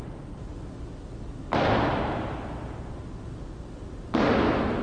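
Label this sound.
thud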